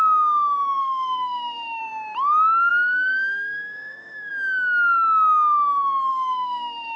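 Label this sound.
siren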